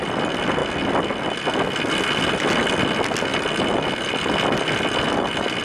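Steady rushing wind and tyre noise from a track bicycle riding fast on the wooden boards of a velodrome, picked up by a camera mounted on the front fork.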